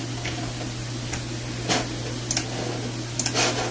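A few scattered light clicks, with a quick little cluster about three and a half seconds in, over a steady low hum.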